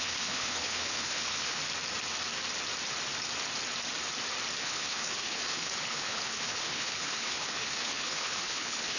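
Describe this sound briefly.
Heavy rain falling steadily: a dense, even hiss of countless drops striking surfaces.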